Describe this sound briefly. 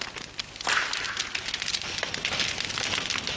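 A bonfire of broken wooden timbers and crates crackling and popping.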